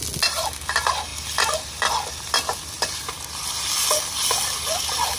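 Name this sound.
stir-fry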